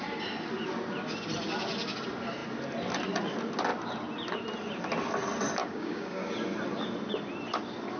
lago paranoá, brasília, brazil
sounds in a lake paranoá
Brasília - Brazilian Federal District, Brazil, 27 June